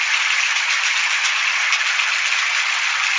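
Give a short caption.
Meat grinder running, a steady rattle that carries on without pauses.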